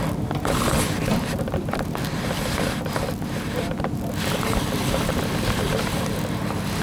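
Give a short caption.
Rustling and scraping handling noise from a handheld camera moved close to a carpeted floor, with a few sharp knocks.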